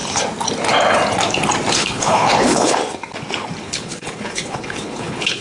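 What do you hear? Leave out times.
Close-up eating sounds of two people at a meal: chewing and slurping, with spoons, chopsticks and a ladle clicking against bowls and a stew pot.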